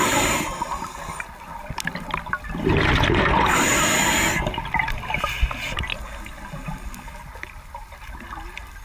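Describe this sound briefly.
Scuba diver breathing through a regulator underwater.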